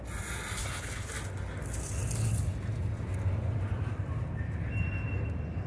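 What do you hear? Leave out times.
Double-stack intermodal train's well cars rolling past close by, a steady low rumble of steel wheels running on the rails.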